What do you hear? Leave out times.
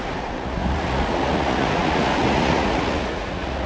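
Ocean surf washing onto a beach in slow swells, with wind rumbling on the microphone.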